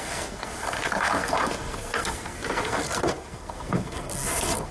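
Nylon zip ties ratcheting as they are pulled tight around a thin wire and corrugated wire loom: a series of short, irregular rasps and clicks with some handling of the plastic loom.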